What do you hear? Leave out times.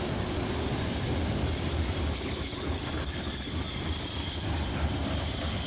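Freight train of loaded coke hopper cars rolling past close by: a loud, steady rumble and rattle of wheels on rail.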